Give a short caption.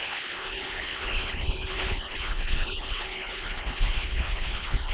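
Water jet from a Ryobi 1600 psi electric pressure washer with a turbo nozzle hissing steadily against asphalt roof shingles, blasting off moss. A steady low hum runs underneath.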